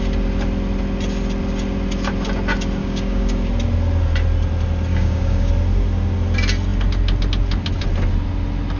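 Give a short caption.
Volvo EWR150E wheeled excavator's diesel engine and hydraulics running steadily, the engine's pitch and load shifting a few times as the machine works.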